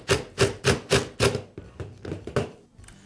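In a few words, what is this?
impact driver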